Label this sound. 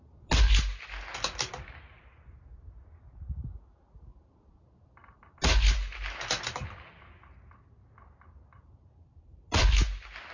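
rifle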